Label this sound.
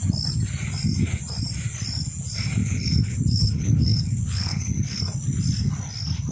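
insect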